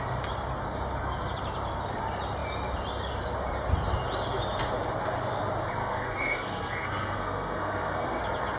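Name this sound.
birds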